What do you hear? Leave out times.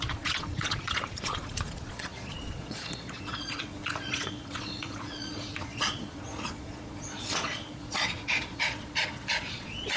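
A small dog panting hard with its tongue out, cooling off in a tub of water after playing ball.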